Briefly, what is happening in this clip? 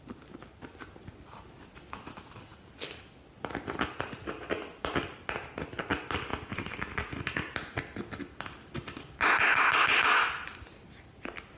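Close-up handling sounds of an eyeshadow palette being emptied: an applicator scrapes and scratches the pressed powder out of the plastic palette, in short bursts that grow busier.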